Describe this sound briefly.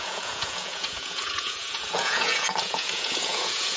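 Chopped vegetables tumbling off a steel plate into hot oil and onion tempering in an aluminium pressure cooker, sizzling as they hit the fat.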